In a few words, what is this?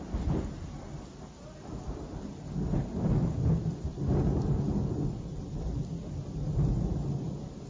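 thunder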